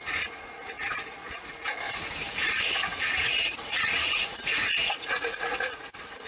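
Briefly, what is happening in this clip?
Hands preparing a face mask at a ceramic sink: light clicks, clinks and squeaky scraping of stirring in a small dish.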